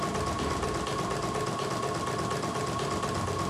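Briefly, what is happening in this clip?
CNY E900 portable embroidery machine stitching a design: the needle runs at a fast, even rhythm over a steady whine from the machine.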